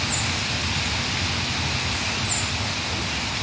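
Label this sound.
rain and bird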